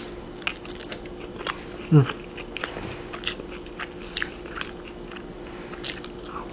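Close-up chewing and wet mouth clicks of a person eating steak fries dipped in cheese sauce, with soft clicks every half second or so. About one and a half seconds in there is a short falling hum from the eater.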